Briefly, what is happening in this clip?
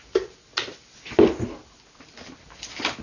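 A beer being handled and drunk from.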